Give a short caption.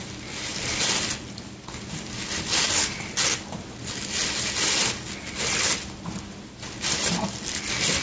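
White tissue paper rustling, crinkling and tearing in irregular bursts as a Tibetan Spaniel tugs it out of a gift box with its mouth.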